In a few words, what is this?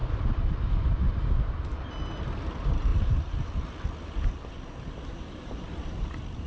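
wind noise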